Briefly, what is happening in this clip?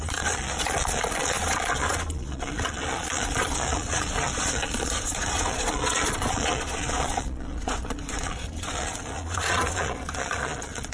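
Plastic wrapping and cardboard of a figure box crackling and crunching under sneakers as they stamp on it and grind it, in irregular bursts of crackles.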